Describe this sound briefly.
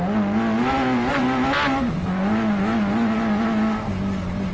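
Suzuki Hayabusa motorcycle engine of an off-road buggy pulling over sand whoops, its pitch wavering up and down with the bumps.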